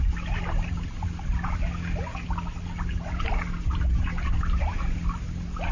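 Water gurgling and splashing along the hull of a Sunbeam 42 sailing yacht sailing slowly under genoa alone, with no engine running; many small irregular trickles over a low rumble.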